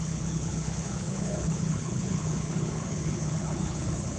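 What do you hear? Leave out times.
Steady outdoor background noise: a constant low traffic-like hum under an even high-pitched hiss, with no distinct events.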